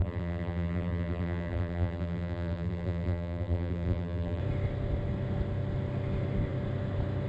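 Tiller outboard motor running steadily at cruising speed, driving a small aluminium jon boat along a river. Its even drone holds a few constant tones and does not change.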